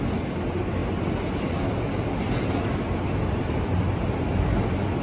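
New York City subway F train running, heard from inside the car: a steady, loud rumble from the wheels on the track, with a few faint, brief high squeals.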